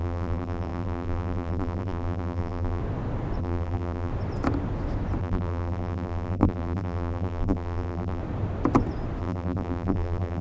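A barn owl in a wooden nest box feeding on a rabbit: scattered sharp clicks and scratches, a handful over several seconds, over the steady hiss and low hum of the nest-box microphone.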